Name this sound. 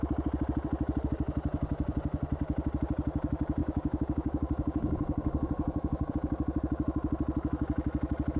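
motorcycle engine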